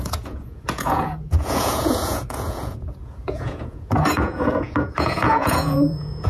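A metal table knife scraping, then clinking and clattering several times against a plate and the countertop, the last clink ringing briefly.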